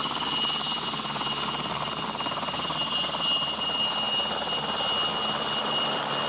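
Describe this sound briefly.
PZL W-3 Sokół helicopter running on the ground with its rotor turning: a loud, steady turboshaft whine with rotor noise underneath.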